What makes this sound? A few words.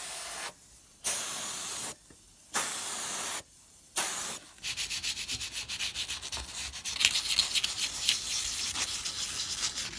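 whetstone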